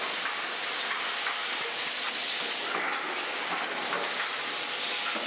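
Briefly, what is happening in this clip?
Makum four-lane shot glass filling machine running: a loud, steady hiss-like din full of rapid mechanical clicks and clatter.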